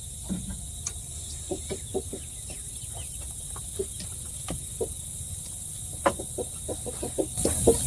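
Domestic hens clucking in short, scattered clucks as they file into the coop through its pop door. A louder steady hiss comes in near the end.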